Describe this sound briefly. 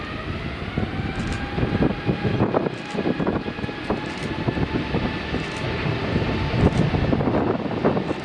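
Airbus A350-900's Rolls-Royce Trent XWB turbofans spooling up to takeoff thrust.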